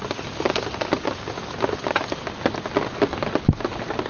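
Irregular sizzling and crackling pops from sliced onions frying in a pan on a wood-burning firebox stove, with one sharp knock about three-quarters of the way through.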